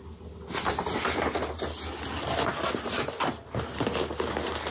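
Paper rustling and handling noises with small clicks and knocks, starting about a second in, as a printed cross-stitch chart is set down and craft materials are handled on the table.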